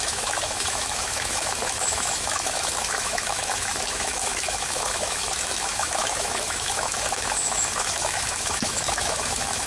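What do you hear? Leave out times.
A steady pouring, water-like noise with fine crackling throughout and a couple of single clicks.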